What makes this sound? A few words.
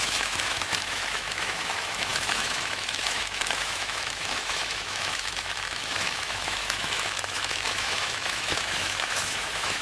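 noise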